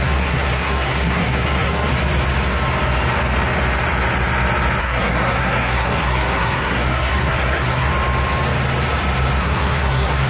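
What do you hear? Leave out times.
Ford 3610 tractor's three-cylinder diesel engine running steadily under load while pulling a heavily loaded sugarcane trolley, with a deep, fast, even pulsing exhaust beat.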